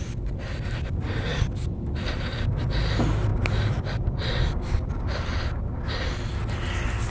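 Wind rumbling on a phone's microphone, with the heavy, uneven breathing of the person walking and filming: noisy breaths coming and going every second or so.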